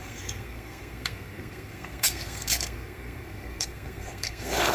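Hard plastic CGC comic slabs being handled in a cardboard box: a few faint scattered clicks, then a louder scraping rustle near the end as a slab is shifted.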